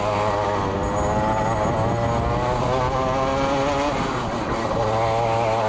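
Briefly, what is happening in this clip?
Rotax Max 125 cc two-stroke kart engine at racing speed, its revs climbing in long rising sweeps and falling back several times as the kart accelerates out of corners and lifts for the next.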